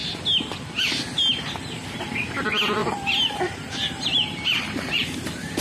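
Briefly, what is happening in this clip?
Small birds chirping again and again.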